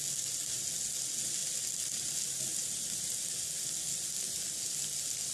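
Potato, cauliflower and pea sabzi sizzling steadily as it fries in a pan.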